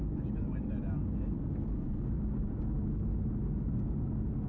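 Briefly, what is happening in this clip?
Aston Martin V8 with a custom exhaust, heard from inside the cabin while cruising on the road: a steady, unbroken engine drone mixed with tyre and road noise.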